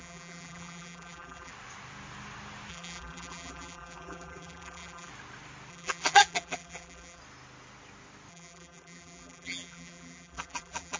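Chickens clucking close by: a quick run of about six clucks about six seconds in, the loudest part, then a single short call and another run of about eight clucks near the end, over a low steady background noise.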